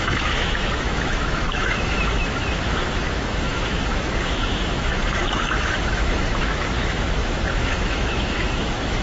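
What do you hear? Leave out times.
Creek water sloshing and gurgling against a kayak's hull as it moves downstream, with small splashes from paddle strokes dotted through, over a steady low rumble.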